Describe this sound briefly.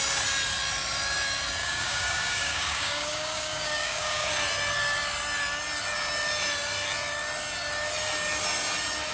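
Electric angle grinder fitted with a wool buffing pad, running steadily while polishing a car's painted body panels: a steady motor whine that wavers slightly in pitch, over the rub of the pad on the paint.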